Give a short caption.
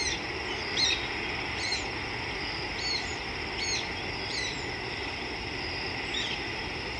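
Outdoor bush ambience.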